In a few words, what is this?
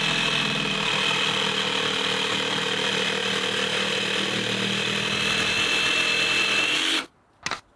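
jigsaw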